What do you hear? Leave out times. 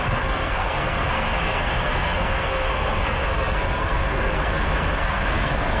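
2TE25KM twin-section diesel locomotive working under power as it pulls a freight train away from the station, a steady engine rumble that grows a little louder as it comes closer.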